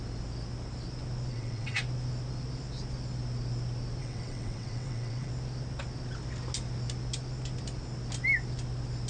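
Steady high-pitched insect drone over a low steady hum, broken by a few sharp clicks and, near the end, one short rising-and-falling bird chirp.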